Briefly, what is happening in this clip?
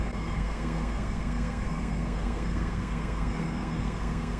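A steady low hum or drone made of several fixed tones, its loudness flickering slightly but unchanging overall.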